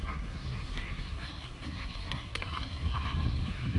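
Dog breathing hard and making short mouthing sounds as it grabs and tugs a ball-on-a-cord toy, in irregular short bursts, over a low rumble of wind on the microphone.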